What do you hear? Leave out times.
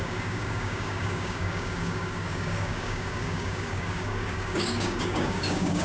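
1992 Schindler passenger elevator car travelling with a steady low hum.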